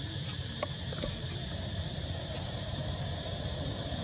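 Outdoor ambience: a steady low rumble of distant traffic under a steady high drone of insects, with a couple of faint ticks about a second in.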